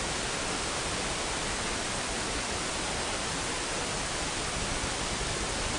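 Steady, even hiss of recording noise with no other sound.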